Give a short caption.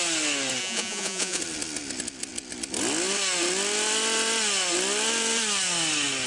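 Partner P352 two-stroke chainsaw pull-started on its starter cord.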